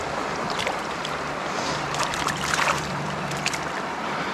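Shallow, rocky river flowing steadily, with a few short splashes and clicks between about one and three and a half seconds in.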